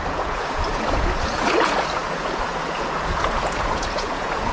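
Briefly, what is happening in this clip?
Steady rush of a shallow, rocky river's current running over stones.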